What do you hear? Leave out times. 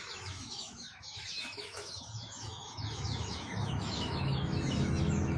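Many caged songbirds chirping and twittering together in a dense, unbroken chorus.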